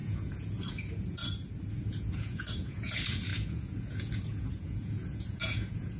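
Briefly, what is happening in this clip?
Spoons clinking and scraping on plates as several people eat, a few sharp clicks scattered through.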